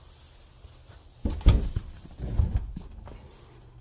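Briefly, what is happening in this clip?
Footsteps and handling noise of someone walking into a cluttered barn.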